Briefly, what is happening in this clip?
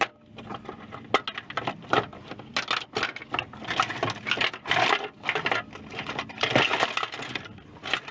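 A car's wiring loom being yanked out of a stripped cabin: plastic connectors, clips and wire bundles clatter and click against the bare metal floor.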